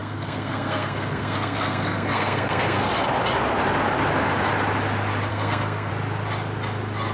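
A car driving past close by: tyre and road noise swells to a peak about two and a half seconds in, then fades as it moves away, over a steady low hum.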